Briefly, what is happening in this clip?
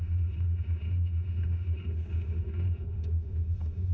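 Wind and road rumble buffeting the microphone of a camera on a moving two-wheeler.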